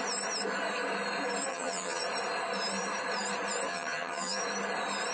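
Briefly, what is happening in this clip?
Electric nail drill whirring steadily as a carbide bit grinds gel polish off a fingernail.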